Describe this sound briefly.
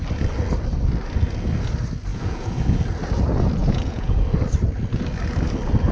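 Wind buffeting the rider-mounted camera microphone while a mountain bike rolls fast over a dirt trail, a steady low rumble from the tyres and ground, with scattered short knocks and rattles as the bike hits bumps.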